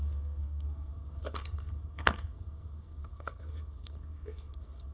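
Cut-open aluminium Mann fuel filter canister being pulled apart by hand: scattered clicks and knocks of the metal housing and end cap, the sharpest a little over two seconds in, over a steady low hum.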